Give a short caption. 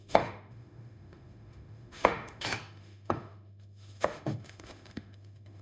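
Kitchen cooking sounds.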